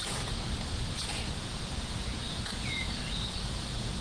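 A few short scraping strikes about a second apart, then a sharper click, while tinder is being lit in a split-log rocket stove. Under them is a steady low outdoor rumble, with a faint chirp near the end.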